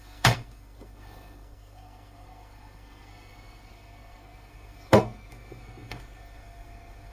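Aiwa TV-VCR combo fast-forwarding a VHS tape: a whine rises in pitch over about a second as the tape spools up, then holds steady. Two loud clunks, one about half a second in and another around five seconds in, stand out over a low steady hum.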